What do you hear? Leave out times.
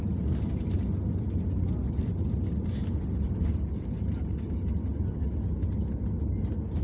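Jet airliner rolling down the runway just after touchdown, heard from inside the cabin: a steady low rumble of engines and landing gear with the ground spoilers deployed, with a few brief clicks.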